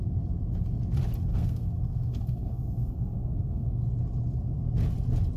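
Steady low rumble of a road vehicle being driven, its engine and road noise running evenly, with two brief knocks, about a second in and near the end.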